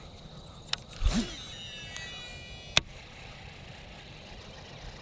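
A cast with a baitcasting rod and reel: a short swish of the rod, then the spool spinning out with a brief high whine of several tones, and a sharp click about two and a half seconds in as the reel is engaged for the retrieve.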